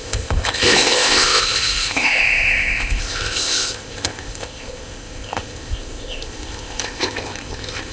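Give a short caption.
Spinning reel being cranked in short spells as a hooked carp is played in to the bank.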